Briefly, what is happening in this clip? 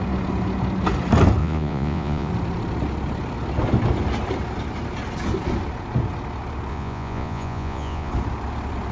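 Mack LR garbage truck with a McNeilus side-loader body running.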